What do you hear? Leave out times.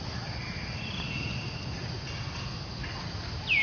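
Steady high drone of insects.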